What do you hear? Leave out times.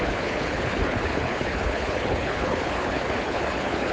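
Steady wash of surf breaking along the beach.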